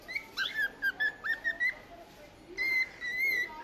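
Cockatiel whistling: a quick run of short chirped notes in the first two seconds, then a few longer, wavering whistles near the end.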